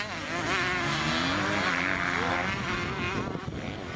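Motocross bike engines racing on a dirt track, several at once, their pitch climbing and dropping as the riders open and close the throttle.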